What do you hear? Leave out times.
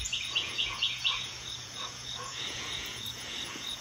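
Outdoor garden ambience.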